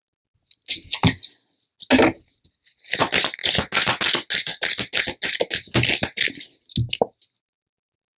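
Tarot cards being gathered and shuffled by hand: a few separate taps and slides, then a quick run of card flicks lasting about three seconds as the deck is shuffled, and a last tap near the end.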